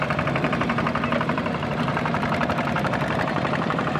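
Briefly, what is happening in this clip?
Two-wheel walking tractor's single-cylinder diesel engine chugging steadily under load, with a rapid even beat, as it hauls a loaded trailer through mud.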